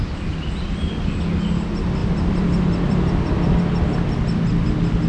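Outdoor ambience: a steady low rumble with a hum, a few faint bird chirps about half a second in, and a faint, fast, high ticking of about five ticks a second.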